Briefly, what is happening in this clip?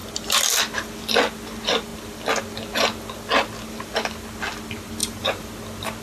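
Biting into a crisp tortilla chip.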